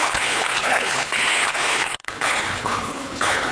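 Table tennis ball clicking against bats and table, a quick irregular series of sharp pings, with voices in a large hall. The sound breaks off abruptly about one and a half seconds in, and a hazier stretch of room noise follows.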